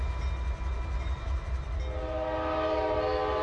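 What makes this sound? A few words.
locomotive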